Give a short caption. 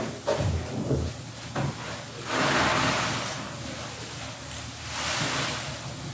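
A sponge soaked in soapy water and thick suds is squeezed and wrung by hand, giving wet squelching and fizzing foam.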